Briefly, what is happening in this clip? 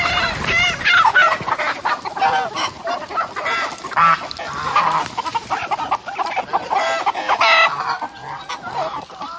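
A flock of chickens clucking.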